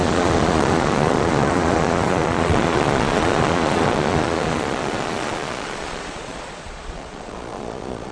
塘後沙灘, Beigan Township - In the beach
Sound wave, In the beach
Zoom H6 +Rode NT4